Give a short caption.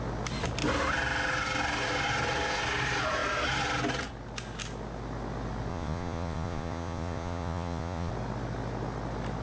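Cordless drill running under load, boring holes through a wood-framed wall for pipes.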